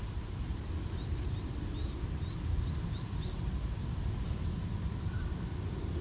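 Outdoor city ambience: a steady low rumble, with a bird chirping a quick run of short calls about one and a half to three and a half seconds in.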